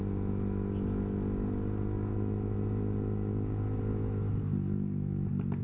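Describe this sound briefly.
Yamaha R15 sport bike's single-cylinder engine running under way, its pitch rising and falling with road speed.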